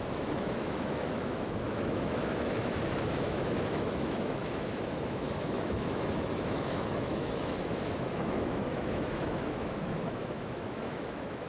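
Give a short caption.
Steady rush of breaking surf, with wind buffeting the microphone.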